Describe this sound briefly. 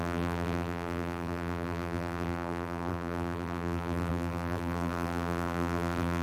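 Freshly rebuilt Yamaha WR450F single-cylinder four-stroke dirt bike engine running under way, its pitch rising and falling as the throttle opens and closes.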